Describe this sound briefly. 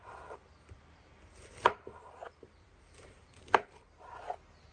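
Kitchen knife cutting peeled green bananas into chunks on a granite countertop: a few separate cuts.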